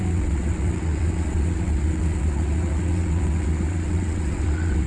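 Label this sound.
background rumble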